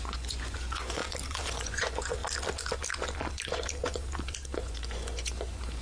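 Close-miked chewing of crunchy raw vegetables: irregular, sharp, wet crunches, several a second.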